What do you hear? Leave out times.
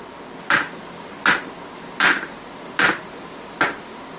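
A batter-filled plastic pancake mold being knocked against a wooden trivet.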